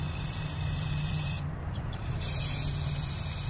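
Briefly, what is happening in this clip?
Aerosol carburetor cleaner hissing out of a straw in three long bursts with two short breaks, blasting out the small holes and orifices of a varnished, gummed-up carburetor. A steady low hum runs underneath.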